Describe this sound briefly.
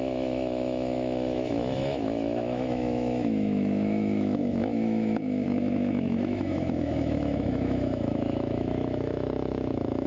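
Suzuki DR-Z400E single-cylinder four-stroke dirt bike engine heard up close from the bike, revving hard and falling back again and again as the rider works the throttle and shifts through the trail. The pitch climbs and drops repeatedly.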